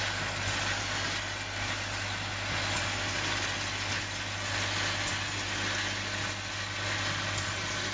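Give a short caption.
Automatic XLR connector assembly machine running.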